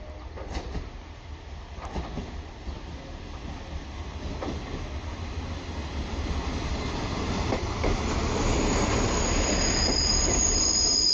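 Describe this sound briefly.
Two-car KiHa 47 diesel railcar pulling into a station. Its wheels knock over the rail joints as it nears.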